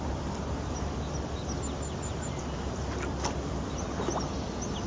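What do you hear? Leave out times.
Shallow stream trickling over pebbles, a steady soft rush of water, with small birds chirping briefly now and then.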